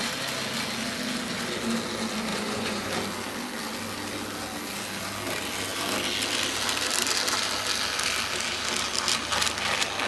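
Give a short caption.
N scale model locomotives running: small electric motors and gear trains whirring steadily, with a running patter of fine clicks from the wheels on the track.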